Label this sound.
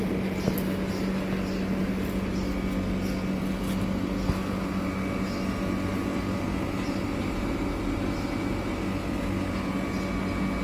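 machine hum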